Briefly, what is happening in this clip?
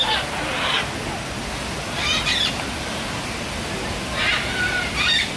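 Birds calling: many short calls, one at a time, scattered throughout.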